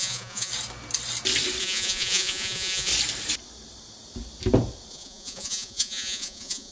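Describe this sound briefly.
Kitchen faucet running in several bursts into a stainless steel sink, water splashing as food is rinsed under it, with a few clinks and knocks between.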